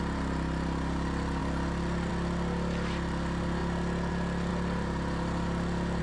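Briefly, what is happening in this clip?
Erayak 4500PD dual-fuel inverter generator engine running steadily on propane.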